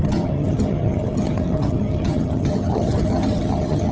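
Metal balloon whisk stirring pancake batter in a ceramic bowl: faint, irregular light clicks of the wires against the bowl, with soft low thumps.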